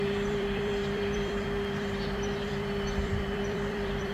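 A woman's voice holding one long, steady "hee" tone on the exhale, without breaks, as a relaxation breathing exercise.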